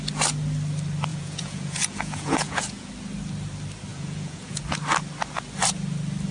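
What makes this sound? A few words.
slime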